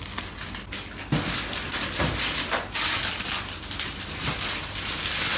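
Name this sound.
plastic bag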